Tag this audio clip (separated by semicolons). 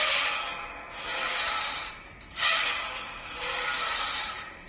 creak; creaking; creaky; door; door-creaking; hinge; rusty; squeak; squeaky